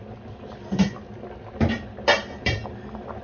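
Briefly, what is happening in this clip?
Stainless-steel pot of taro in coconut milk simmering with a steady low bubbling.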